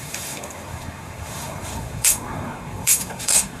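Scissors snipping through foliage stems: three sharp clicks, a little over two, about three, and three and a half seconds in.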